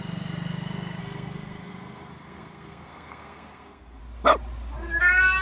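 A low steady hum, then a deep drone comes in, with a sharp pop about four and a half seconds in, followed at once by a single cat meow, the loudest sound here.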